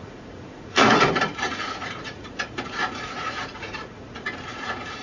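A single sharp clink about half a second in, ringing off quickly, as something drops into a glass tumbler, followed by faint irregular ticks and crackles.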